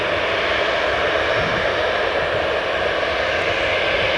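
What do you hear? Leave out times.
Boeing 737-800's CFM56-7B turbofan engines running steadily at taxi thrust as the airliner rolls past, an even jet rumble and rush with no rise or fall.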